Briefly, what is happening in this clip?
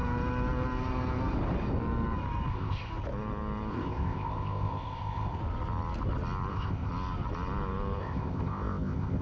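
A Yamaha PW50's small 49cc two-stroke single revving up and down over and over as it is ridden around a dirt track, heard from the bike under a constant low rumble.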